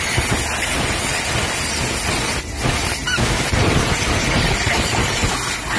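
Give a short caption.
Compressed-air blow gun hissing steadily as it blows freshly moulded silicone ice-cube trays off a hot compression mould. The hiss drops briefly a few times as the air is let off and turned back on.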